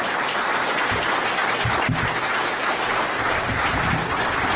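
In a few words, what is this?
audience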